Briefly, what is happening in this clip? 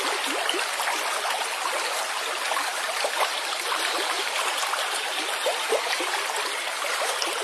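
Gentle forest stream flowing steadily: an even rush of running water with small irregular splashes and gurgles.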